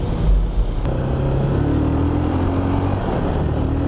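Motorstar Cafe 400's single-cylinder engine pulling the motorcycle along under way. From about a second in, its pitch creeps slowly upward as the bike gathers speed.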